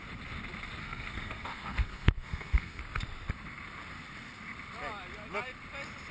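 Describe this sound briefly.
Water rushing along the hull of a Hobie sailboat under sail, with wind buffeting the microphone.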